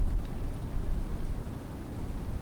penkun: cemetery - the city, the country & me: tree with ivy growing up the trunk
ivy leaves fluttering in the wind
the city, the country & me: january 3, 2014
Penkun, Germany, 3 January 2014